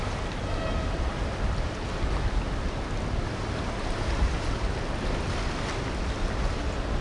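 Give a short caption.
Boat engine running with the rush of water and wake, and wind buffeting the microphone.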